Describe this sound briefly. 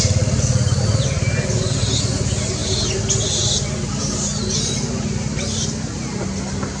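A motor vehicle engine running nearby, its low hum drifting slightly up and down in pitch.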